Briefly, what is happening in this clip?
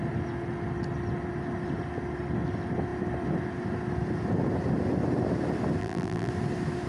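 Vehicle engine running steadily at low speed with a constant drone and road rumble, heard from the vehicle itself as it paces runners.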